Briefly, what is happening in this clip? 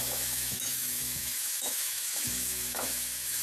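A steel spoon stirring and scraping sprouted field beans with spices around a stainless steel pan, with repeated scrapes and light clinks over the steady sizzle of the beans frying in oil.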